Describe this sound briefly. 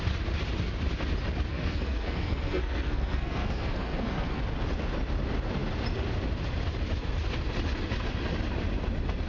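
Freight cars of a long mixed freight train (boxcars, covered hoppers, tank cars) rolling past close by. Their steel wheels make a steady rumble on the rail, with a constant run of rapid clicks as the wheels pass over the track.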